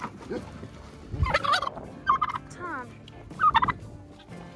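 Domestic tom turkey gobbling four times in quick succession, each gobble a short warbling call.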